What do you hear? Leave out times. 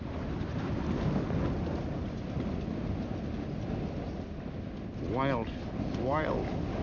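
Storm wind gusting against a Soulo BL tent, heard from inside: a loud, unbroken rushing that swells and eases with each gust as the fabric is buffeted.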